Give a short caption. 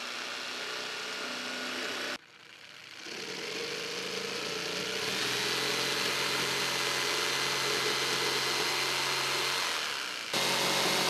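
Black+Decker corded jigsaw running as it cuts through a sheet of plywood, a steady motor buzz.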